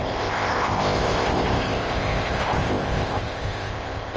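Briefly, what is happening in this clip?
JR Shikoku 1500 series and 1200 series diesel railcars coupled as one train, running along the line with wheels clattering over rail joints.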